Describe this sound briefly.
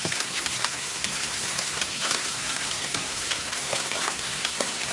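Small hail falling steadily on a wooden deck and the yard around it: a dense, even patter of countless tiny ticking impacts.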